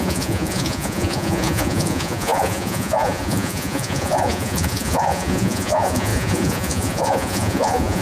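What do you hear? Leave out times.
Steady rain falling, with about nine short plinks at uneven intervals.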